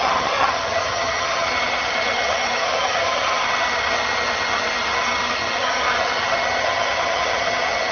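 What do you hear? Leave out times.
Battery-powered Milwaukee M18 Fuel electric chainsaw running in a cut through a log, a steady high motor whine of the chain in the wood.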